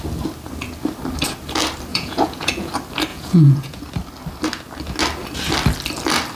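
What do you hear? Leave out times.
Close-miked eating sounds: chewing and wet mouth noises on braised pig's trotters and noodles, with many sharp clicks of metal utensils against the bowl and tray.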